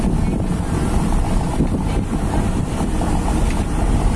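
Wind buffeting the microphone at an open window of a moving car, mixed with road noise: a loud, steady, low rumble.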